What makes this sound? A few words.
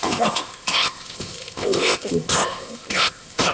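frying pan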